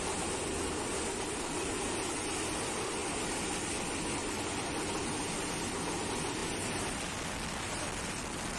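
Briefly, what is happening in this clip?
Steady rumble and wind rush of a moving passenger train, heard from an open coach doorway.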